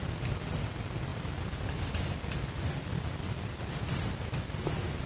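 Knitting needles clicking and scraping faintly as stitches are purled along a row: soft, high, scratchy ticks at an uneven pace of about one every half second to a second.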